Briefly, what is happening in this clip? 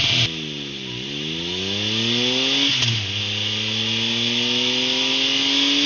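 Triumph Tiger Explorer 1200's inline three-cylinder engine pulling hard through the gears on a dyno. The note rises in each gear and drops at each upshift. It runs first through the stock silencer.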